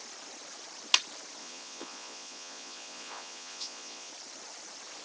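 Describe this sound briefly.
Scattered small clicks and taps of plastic and metal Beyblade parts being handled and fitted together.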